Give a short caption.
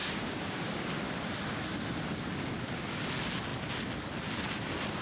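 Airflow buffeting a camera mounted outside a Jodel light aircraft in flight, over the low drone of its piston engine and propeller: a steady rushing noise that swells in gusts now and then.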